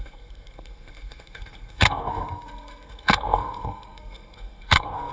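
Paintball marker firing four single shots, each a sharp crack followed by a brief metallic ring, spaced about one to one and a half seconds apart.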